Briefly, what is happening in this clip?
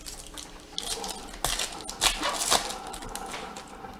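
Foil trading-card packs being torn open and crinkled by hand, with the cards inside handled between packs. The tearing and crinkling comes in several separate bursts.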